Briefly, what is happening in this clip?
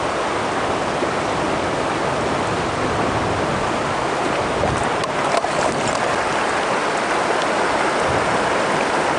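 River water flowing over rocks in a shallow run, a steady rushing.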